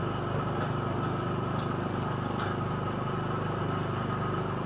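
Go-kart engine running steadily at speed, an even drone with a thin steady high whine over it.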